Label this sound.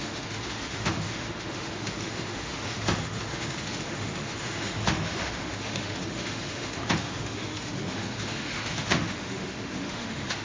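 packing machine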